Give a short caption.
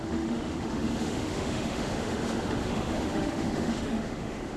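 Nilgiri Mountain Railway train running by.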